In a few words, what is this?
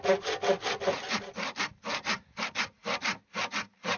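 handsaw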